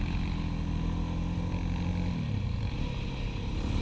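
Sport quad (ATV) engine running under way, heard from the rider's own machine. Its pitch holds steady, then drops a little about two and a half seconds in.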